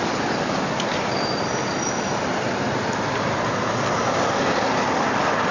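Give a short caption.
Road traffic noise: a steady rush of passing vehicles that swells and fades several times as cars go by.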